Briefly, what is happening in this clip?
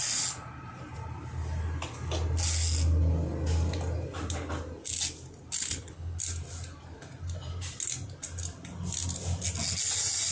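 Small plastic toy figures and hands scraping along a tiled floor in two long hissing stretches, with scattered light taps and clicks of plastic on tile in between.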